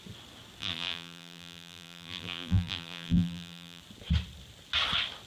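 Boxer dog's paws and muzzle knocking against tile while it paws at a moth on the wall: a few short thuds and clicks at irregular intervals, the loudest a little past three seconds in.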